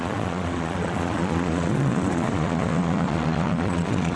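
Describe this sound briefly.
Street traffic with car engines running as cars creep along slowly.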